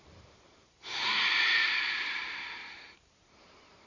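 A woman's deep, audible breath out, about two seconds long, starting about a second in and fading away.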